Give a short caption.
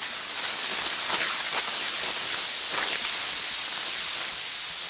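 Xplode "Wespennest" firework going off.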